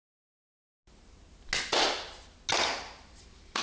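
Dead silence for about a second, then faint room noise with four sharp clicks close to a microphone, two of them followed by a short breathy rush that fades.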